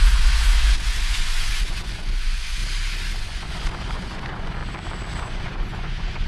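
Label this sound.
bus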